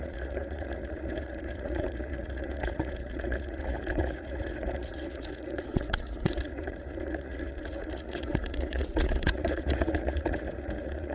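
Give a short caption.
Steady rumble and rattle of a mountain bike ridden over a cobblestone track, full of small clicks from the bumps, with a low buffet of wind on the microphone.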